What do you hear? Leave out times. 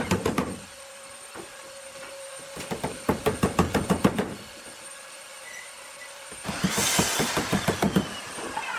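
Claw hammer driving small nails through a thin panel into a pine frame.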